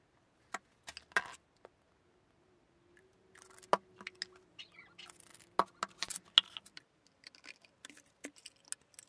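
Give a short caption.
Scattered light clicks and taps of plastic cups and a resin bottle being handled and set down on a bench and a kitchen scale while epoxy is measured out. There are quiet gaps between them.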